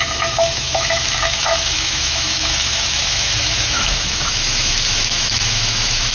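Chopped shallots frying in hot coconut oil in a nonstick skillet: a steady sizzle, with a few short sharp pops in the first two seconds as pieces drop into the oil.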